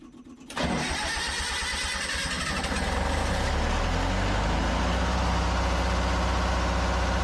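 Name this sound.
diesel generator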